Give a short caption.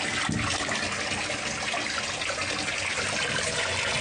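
Water splashing and churning as a crowd of koi thrash at the surface of their tank, over a steady rush of moving water, with many small slaps and splashes.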